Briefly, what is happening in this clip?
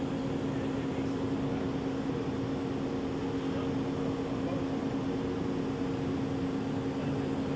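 Steady machine hum in a shop: a low even drone with a higher hum above it, over a soft hiss, with no punching strokes.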